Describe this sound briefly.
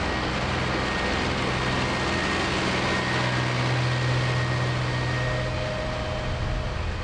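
Tractor diesel engines working in a field.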